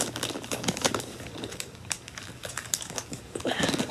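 Small plastic snack wrappers crinkling as they are handled and opened, in quick irregular crackles.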